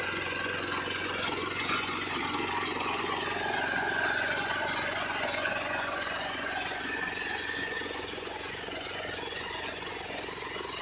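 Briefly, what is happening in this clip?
Ride-on reaper binder cutting standing wheat: its small engine runs steadily under the rapid chatter of the reciprocating cutter bar.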